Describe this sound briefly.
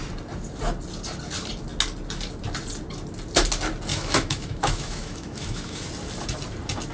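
Trading card boxes being handled on a table: a dozen or so scattered light taps, clicks and rustles of cardboard and packaging as the boxes are picked up, moved and set down.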